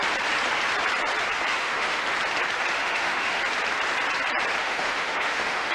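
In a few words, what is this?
applause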